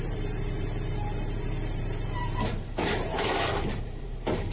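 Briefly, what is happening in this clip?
Car carrier trailer's hydraulics running as the lower deck is raised: a steady low engine-and-pump hum.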